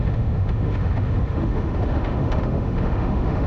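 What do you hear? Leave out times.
Low rumble of a vehicle with wind noise on the microphone.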